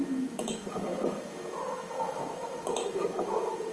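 Computer mouse clicking: two short, sharp clicks about two seconds apart, over faint room noise.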